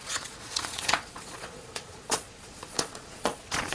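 Protective plastic film being peeled off a new laptop LCD screen panel: faint, irregular crackles and sharp clicks.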